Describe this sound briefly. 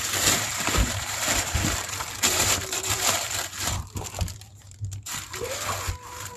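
Clear plastic wrapping crinkling as hands handle the wrapped parts of a condenser microphone kit in its box.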